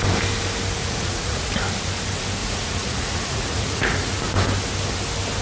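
Steady hiss of the room and sound system with a low hum, broken by a few faint clicks.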